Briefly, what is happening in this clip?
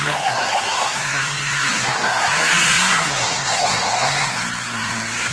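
Sport quad bike engine revving up and down repeatedly as the ATV is ridden around a sand bullring, with voices over it.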